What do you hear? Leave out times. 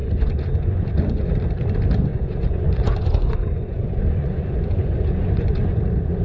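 Steady low rumble of wind on the microphone and tyres on the road from a bicycle being ridden.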